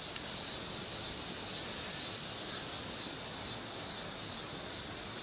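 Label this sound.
insects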